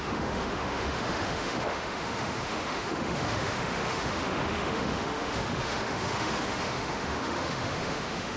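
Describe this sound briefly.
Sea surf washing in, with wind buffeting the microphone; the noise swells and eases several times.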